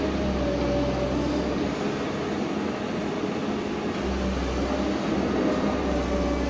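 CAT 315D tracked excavator's diesel engine and hydraulics working steadily as it dumps a bucket into a tipper truck and swings back. A deep low rumble drops out about one and a half seconds in and returns a couple of seconds later.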